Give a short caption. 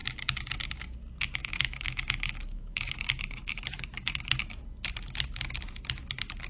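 Typing on a Kiko's Lab KL-90 mechanical keyboard built from the FR4-plate kit, with Mint Holy Panda tactile switches, C3 V2 stabilizers lubed with 205g0 and KAT Milkshake keycaps.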